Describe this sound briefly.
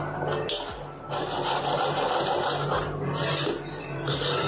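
Gourd flesh being grated by hand on a round stainless-steel grater.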